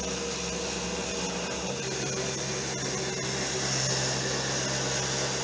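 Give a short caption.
Homemade CNC router's 775 DC motor spindle running steadily while its cutter mills through plywood.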